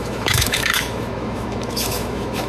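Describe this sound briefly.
Knife trimming the edges of cork filler sheet on a boot bottom: short cutting and scraping strokes.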